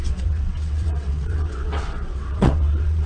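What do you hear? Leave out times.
Trading cards being handled on a table: soft sliding and rustling.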